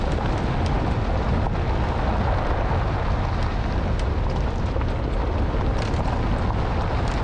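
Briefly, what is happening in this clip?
Steady rumble of a 4x4 driving on a gravel track, its tyre and running noise mixed with wind on the microphone, and scattered sharp clicks throughout.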